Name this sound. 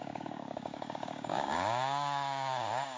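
chainsaw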